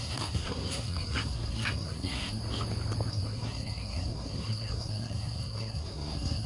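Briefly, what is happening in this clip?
Two golden retriever puppies play-wrestling on grass.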